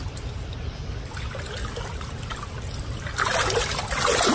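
Water sloshing and splashing around a person's legs as he wades through shallow water, getting louder and busier about three seconds in.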